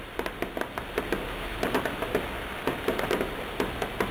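Fireworks going off in quick succession in the distance: an irregular run of sharp pops and bangs, several a second, over a steady hiss.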